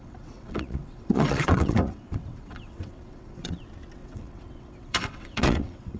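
Bangs and splashing at the side of an aluminum boat as a big catfish is hand-lined in and thrashes. A long, noisy burst comes about a second in, then two sharp bangs about half a second apart a few seconds later.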